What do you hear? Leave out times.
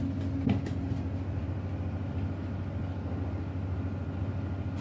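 Steady low machinery drone, a deep hum with a higher tone above it, broken by a few sharp knocks.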